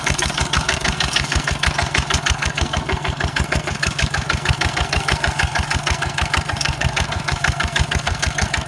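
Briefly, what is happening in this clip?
Two-wheel walking tractor's single-cylinder diesel engine running steadily while pulling a disc plough through the soil, with an even, rapid firing beat.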